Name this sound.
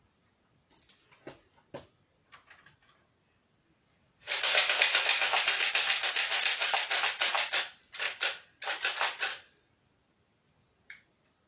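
toy blaster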